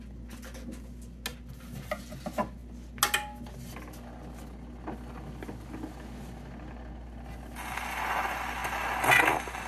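Clicks and knocks as a 78 rpm record is handled and the tone arm and soundbox of a Victor Victrola acoustic phonograph are moved. About seven and a half seconds in, a steady hiss of needle surface noise begins, with a couple of louder thumps, as the needle rides the record's lead-in groove.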